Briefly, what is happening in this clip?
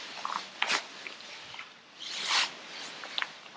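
Close rustling of a waterproof jacket and sharp clicks from handled fishing tackle.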